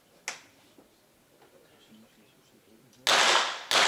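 Two shots from a .22 Short rapid-fire pistol near the end, a little over half a second apart, each sharp report ringing briefly: the opening shots of a five-shot rapid-fire series fired at five targets in a few seconds. A faint click comes about half a second in.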